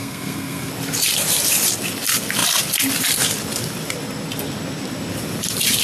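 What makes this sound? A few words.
dry leaves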